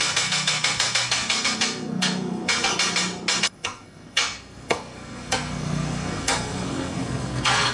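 A chef's knife chopping shallots, garlic and red chili on a cutting board. It starts as a fast, even run of knocks for about two seconds, then slows to scattered single chops.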